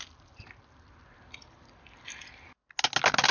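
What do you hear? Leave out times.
Objects crushed one after another under a car tyre.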